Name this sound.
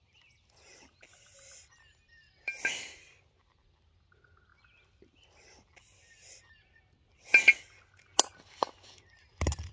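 kettlebell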